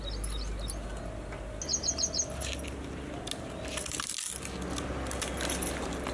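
Small birds chirping, with a quick run of five high chirps about one and a half seconds in. About four seconds in comes a short burst of clattering and crackling as pieces of firewood are handled at a concrete-block hearth.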